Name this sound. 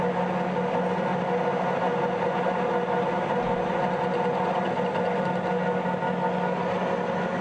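lathe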